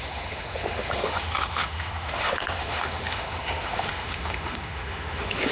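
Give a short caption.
Water splashing in a shallow creek as a hooked rainbow trout thrashes close in, over a steady rush of flowing water.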